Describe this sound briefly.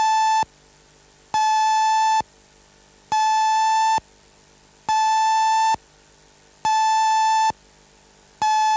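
Television close-down signal.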